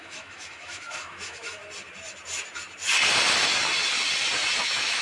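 Stovetop pressure cooker whistling: after about three seconds of faint sputtering, steam suddenly bursts out past the weight with a loud, steady hiss. This first whistle signals that the cooker has reached full pressure and the curry is done.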